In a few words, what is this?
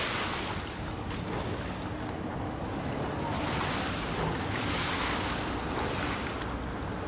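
waves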